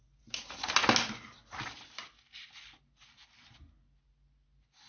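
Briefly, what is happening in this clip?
Felt-tip marker scratching across a sheet of paper in many short, irregular strokes as words are handwritten.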